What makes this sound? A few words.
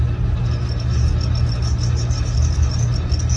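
cricket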